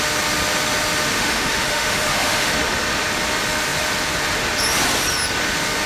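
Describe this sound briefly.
Electric motor and propeller of an FPV Raptor model plane whining steadily under the rush of airflow over the onboard camera.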